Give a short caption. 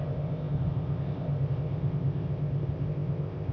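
Honda CB650R's inline-four engine under way.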